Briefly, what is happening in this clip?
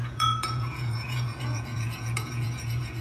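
Dishes and cutlery clinking: several sharp clinks that ring briefly.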